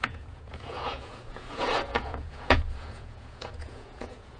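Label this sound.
hose fitting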